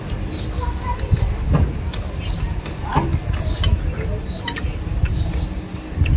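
Eating by hand: soft wet mouth sounds and small clicks of chewing and lip smacking while fish and rice are picked apart with the fingers. A small bird chirps briefly, a quick run of short high notes about one and a half seconds in.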